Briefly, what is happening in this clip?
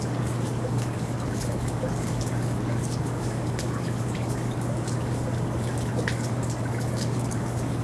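Rain dripping and pattering in many small, scattered ticks over a steady low hum.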